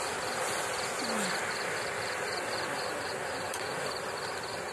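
A cricket chirping steadily, about three pulsed chirps a second, over a steady hiss; one sharp click near the end.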